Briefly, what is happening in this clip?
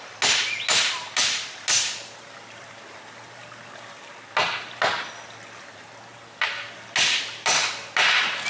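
Repeated sharp blows of a hand tool striking wood.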